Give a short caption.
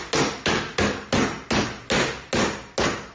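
A rifle scope banged down again and again onto a cardboard-covered chair seat in a shockproof test.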